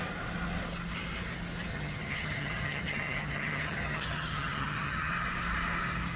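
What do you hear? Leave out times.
Water jet from a spray wand hissing and splashing steadily against the fins of a supermarket produce case's evaporator coil as the dirty coil is washed. A steady low hum runs underneath.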